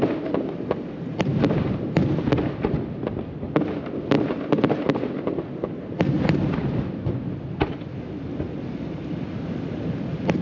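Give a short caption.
Fireworks display: aerial shells bursting in quick succession.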